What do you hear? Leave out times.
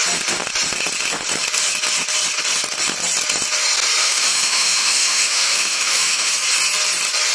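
Bosch angle grinder running with its disc grinding the steel of a knife blade: a steady high grinding hiss over the motor's whine, which shifts slightly in pitch a few times.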